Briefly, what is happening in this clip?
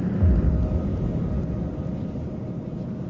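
Steady airliner cabin noise in flight: the rush of the jet engines and airflow heard from a window seat.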